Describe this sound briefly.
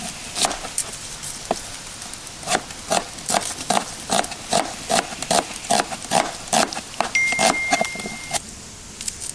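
Cleaver chopping red onions on a wooden cutting board.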